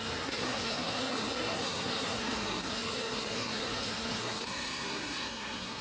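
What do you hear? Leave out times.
Steady sizzling of onions and spice paste frying in hot oil in a large kadai, over a constant low hum.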